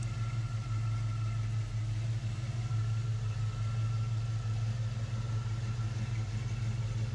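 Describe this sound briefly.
1971 Pontiac Ventura's engine idling steadily.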